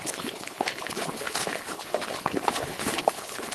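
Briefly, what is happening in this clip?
Boiling geothermal mud pool: thick mud bubbling and plopping in irregular pops.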